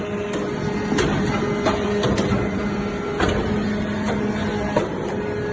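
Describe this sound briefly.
Hydraulic briquetting press for metal chips running: its hydraulic power unit gives a steady hum, with irregular sharp clicks and knocks scattered through it.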